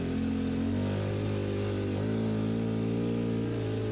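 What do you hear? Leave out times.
ATV engine running steadily under way, heard close from the rider's seat.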